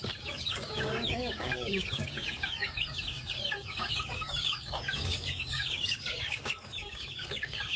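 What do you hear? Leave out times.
A flock of young chickens peeping in a continuous high chorus while they feed at a trough.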